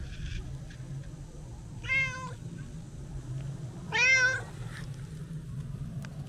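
Brown tabby-and-white cat meowing: the end of one meow right at the start, then two more about two seconds apart, the second the louder.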